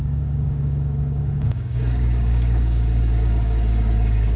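Semi truck's Detroit Diesel Series 60 12.7-litre engine running while driving, heard from inside the cab as a steady drone. About two seconds in there is a short click, then the engine note drops slightly in pitch and gets louder.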